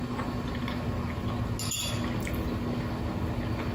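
A metal fork clinks faintly against a bowl about two seconds in, with a couple of lighter ticks after it, over a low steady hum.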